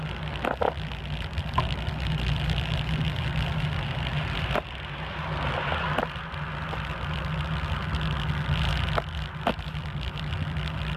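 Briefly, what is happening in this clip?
Bicycle rolling along a cracked street, heard from the handlebars: a steady low rumble of tyre and wind noise, broken by many sharp knocks and rattles as it rides over bumps.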